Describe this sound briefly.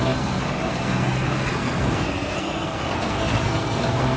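Steady truck-engine running sound from a toy dump truck.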